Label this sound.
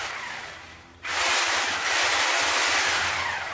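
angle grinder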